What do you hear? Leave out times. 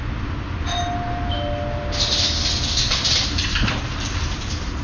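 Steady low engine rumble of an idling vehicle, with a two-note doorbell chime.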